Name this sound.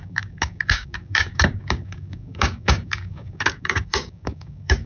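toy packaging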